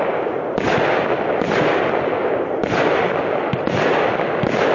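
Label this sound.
fireworks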